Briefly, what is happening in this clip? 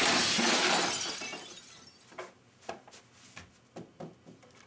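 Glass shattering.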